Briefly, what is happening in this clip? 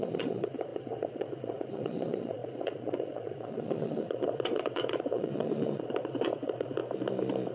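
Pocket fetal Doppler's loudspeaker giving a whooshing hiss from the probe on a pregnant French Bulldog's belly.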